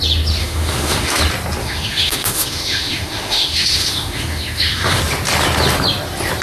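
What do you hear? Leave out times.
Woven plastic sack rustling and crinkling on and off as two kittens paw at it, tug it and scramble under it, with a few sharp clicks.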